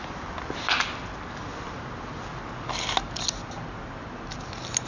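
A few sharp clicks over a quiet background: a loud one about a second in, a short crackling cluster around three seconds in, and a faint one near the end.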